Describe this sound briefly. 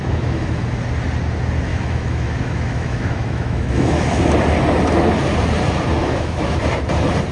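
Low, steady drone of fire apparatus diesel engines running at the scene, mixed with highway rumble.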